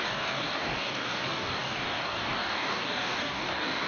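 Steady rush of fast-flowing floodwater pouring down a street.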